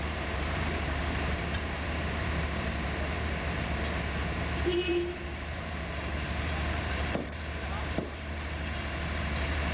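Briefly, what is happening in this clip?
Steady low drone of the mobile flash butt welding machine's power unit running, with a few sharp knocks from a steel bar on the welded rail samples.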